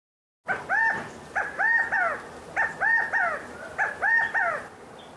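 California quail giving its three-syllable 'chi-ca-go' call four times in a row, about a second apart, each note rising then falling in pitch.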